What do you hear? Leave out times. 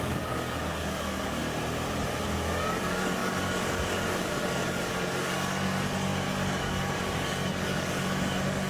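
Engine of a small amphibious off-road vehicle on big low-pressure tyres running hard as it ploughs through icy river water, with water splashing around it. The engine note holds steady and shifts in pitch a few times, and there are a few short knocks.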